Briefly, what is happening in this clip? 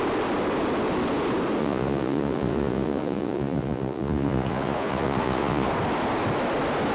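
Surf breaking on a sandy beach, waves washing up and drawing back.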